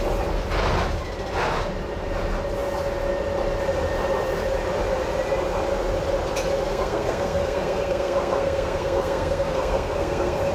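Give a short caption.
Docklands Light Railway train running along its track.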